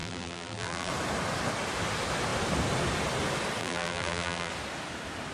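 Waves breaking on a shingle beach, a steady wash of surf that swells about half a second in.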